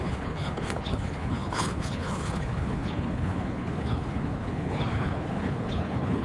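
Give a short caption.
Steady outdoor street background noise, with a few sharp knocks.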